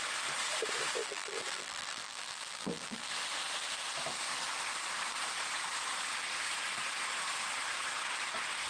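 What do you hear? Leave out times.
Meat, noodles and sauce sizzling in a hot frying pan, a steady hiss that starts suddenly, with a few light knocks of the spatula and pan as the food is stirred.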